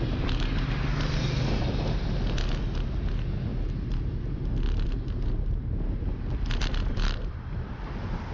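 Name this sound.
wind noise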